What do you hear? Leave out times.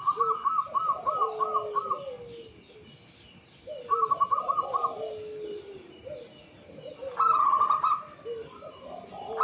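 Zebra doves (perkutut) cooing: repeated phrases of loud, rapid, trilled notes mixed with lower, falling coos.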